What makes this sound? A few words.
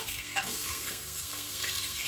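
frying sausages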